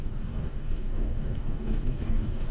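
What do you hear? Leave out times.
Interior of a Hino HU3K city bus under way: a steady engine and road rumble, with occasional light clicks and rattles from the body.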